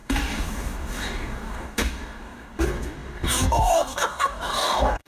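A sharp smack about one and a half seconds in, followed by excited voices and laughter that stop abruptly.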